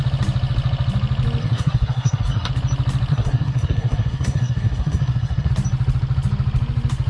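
A small engine running steadily at an even speed, with a fast regular pulse.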